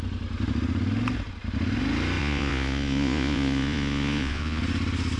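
Yamaha Ténéré 700 World Raid's parallel-twin engine pulling away on a dirt track: the revs climb about half a second in, dip briefly, rise again, then drop back to a lower, steady pace near the end.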